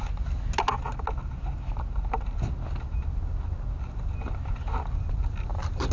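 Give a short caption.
Scattered sharp knocks and clicks from the homemade PVC-pipe ROV and the handheld camera being handled as the ROV is picked up and put into the water.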